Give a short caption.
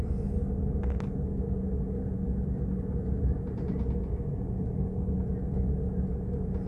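Rumble of a moving regional train heard from inside the carriage, with scattered sharp clicks from the running gear.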